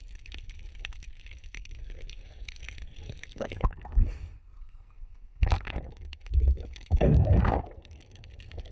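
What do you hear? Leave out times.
Underwater ambience: a steady low rumble with many small clicks and crackles.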